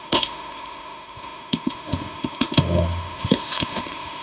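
Computer keyboard being typed on: scattered, uneven key clicks, the sharpest about a third of a second in.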